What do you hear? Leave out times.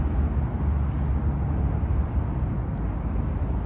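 Steady outdoor background noise with a low rumble, without distinct events.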